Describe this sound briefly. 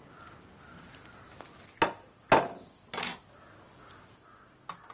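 Several sharp knocks of metal kitchen utensils, among them a perforated skimmer, being set down on a wooden table.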